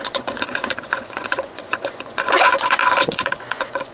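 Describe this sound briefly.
Small clicks and rattles of a screwdriver working the terminal screws of a plastic switch plate and of wires and plastic parts being handled.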